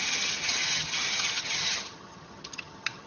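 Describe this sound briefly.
LEGO Technic tracked vehicle's electric motors and gear trains running in bursts under remote control.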